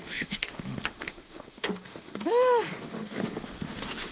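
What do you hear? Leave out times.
Young pigs squealing, with several separate high-pitched calls that rise and fall.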